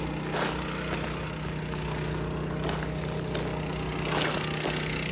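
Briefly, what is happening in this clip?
A steady engine hum, with a few scattered clicks over it.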